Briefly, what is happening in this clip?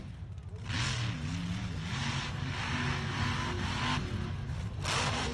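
Mud racing buggy's engine revving hard, its pitch rising and falling as the throttle is worked through the mud course, with short sharp bursts of noise scattered through.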